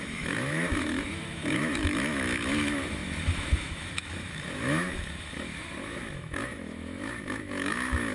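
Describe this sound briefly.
Kawasaki motocross bike's engine racing on a dirt track, its pitch rising and falling over and over as the rider accelerates, shifts and rolls off the throttle.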